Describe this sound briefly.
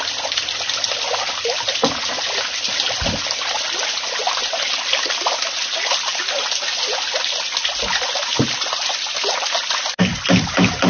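Hammer driving nails into a small wooden box.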